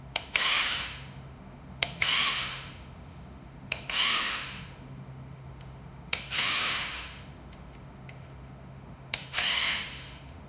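Remote-control toy spider's small motor whirring in five short spurts, each under a second, with a small click just before each spurt, over a low steady hum.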